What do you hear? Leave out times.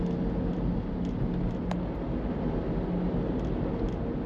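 City traffic and road noise heard from a car on the move: a steady rush of tyres and engines.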